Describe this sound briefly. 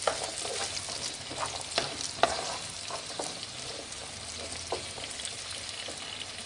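Green beans, eggplant and onion sizzling in oil in a large frying pan as they are stirred, with scattered scrapes and taps of the stirring utensil against the pan. The green beans are being sautéed with the onion and eggplant.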